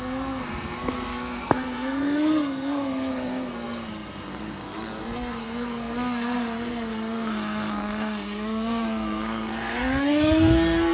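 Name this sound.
model airplane engine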